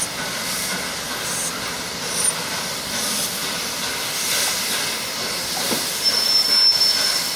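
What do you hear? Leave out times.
Peppercorn Class A1 4-6-2 steam locomotive 60163 Tornado and its single coach rolling slowly through the station over the rails.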